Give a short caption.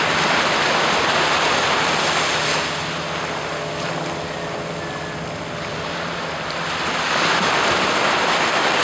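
Small waves breaking and washing up on a sandy beach.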